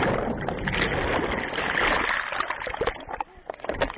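Loud rushing and splashing of seawater as a rider and the camera plunge off a towed banana boat into the sea, thinning after about two and a half seconds into gurgling with scattered knocks.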